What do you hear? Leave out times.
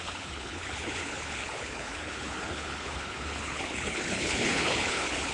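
Small sea waves washing up onto a sandy beach.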